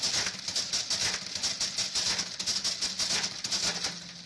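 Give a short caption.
Facit ESA-0 electric pinwheel calculator working through a long automatic multiplication.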